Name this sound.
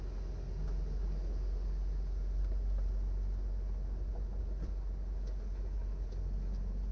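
car engine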